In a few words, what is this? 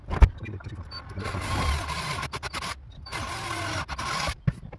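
drill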